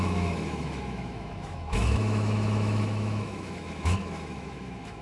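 Low, steady engine-like drone in two stretches, the first dying away about half a second in, the second lasting about a second and a half. Two sharp knocks follow near the end.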